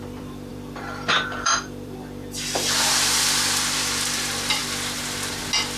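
Pancakes frying in a hot pan on a gas stove: two sharp clinks of kitchenware about a second in, then a loud sizzle that starts suddenly a second later and slowly dies down, with a few small ticks.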